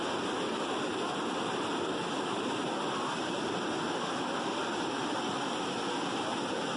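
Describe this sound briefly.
Rushing water of a river cascade pouring over rocks, a steady noise of white water.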